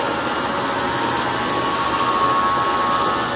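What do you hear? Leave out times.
Steady hiss and motor whir of a powered sprayer misting cleaning solution across a carpet.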